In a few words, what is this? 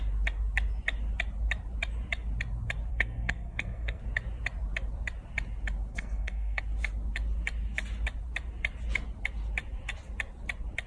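monkey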